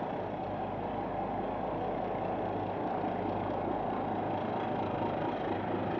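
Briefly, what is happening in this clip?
Diesel locomotive engine running with a steady drone as a train passes.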